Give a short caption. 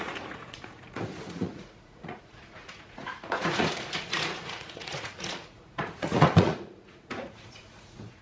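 Crinkling and rustling of a foil insulated liner and plastic food packs being handled and lifted out of a styrofoam cooler box, in irregular bursts.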